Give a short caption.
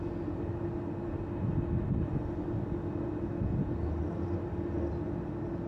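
A steady mechanical hum holding one pitch, over a broad rumbling noise with irregular low buffeting.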